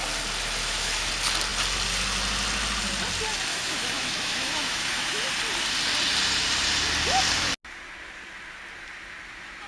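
A car passing on a wet road, with tyre hiss and a low engine hum, while people talk faintly in the background. The sound cuts off abruptly about seven and a half seconds in, leaving a quieter outdoor background.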